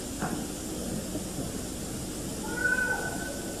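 Steady hiss and room noise of an old lecture recording, with a faint high-pitched call lasting under a second about three seconds in.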